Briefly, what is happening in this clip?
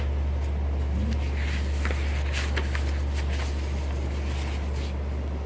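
A steady low hum of background room noise, with a few faint light clicks and rustles from handling.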